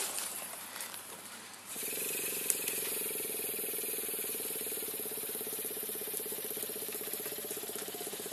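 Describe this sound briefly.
Radio-controlled scale crawler truck's electric motor and gears whining steadily under constant throttle, with a fast, even flutter.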